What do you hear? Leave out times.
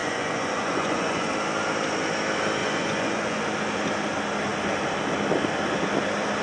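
Honda Today AF61 scooter's 49cc four-stroke single-cylinder engine running steadily as it is ridden on a test ride after repair, mixed with a steady rush of wind and road noise.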